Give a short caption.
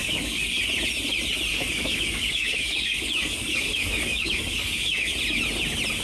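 A large flock of young chicks peeping all together in a dense, high-pitched chorus of overlapping short calls.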